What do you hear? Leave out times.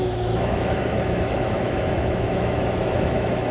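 Bobcat T300 compact track loader's diesel engine running steadily while it works a grapple to pick up loose hay.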